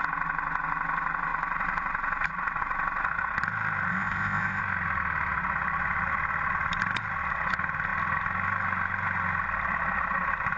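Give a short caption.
Dirt bike engine running under way, its revs rising and falling with the throttle.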